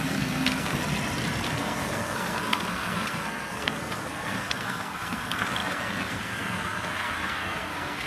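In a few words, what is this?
model train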